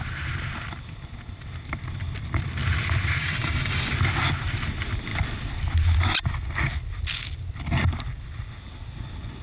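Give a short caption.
Snowboard sliding and turning through deep fresh powder, a rushing swish that swells and fades with the turns, with wind on the microphone and a few sharp knocks.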